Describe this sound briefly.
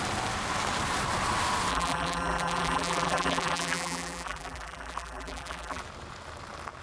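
Tyres of a Mercedes-Benz EQC electric SUV rolling over a dirt and gravel track: a steady noisy rush with no engine note.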